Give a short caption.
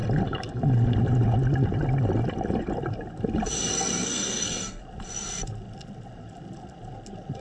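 Scuba diver breathing through a regulator underwater.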